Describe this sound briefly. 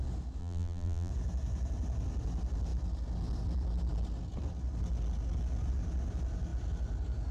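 CSX diesel-electric locomotives passing close by with a heavy, steady engine rumble and rail noise.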